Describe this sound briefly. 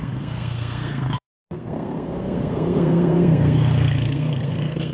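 Motor-vehicle engines in slow, queued traffic on a dirt road.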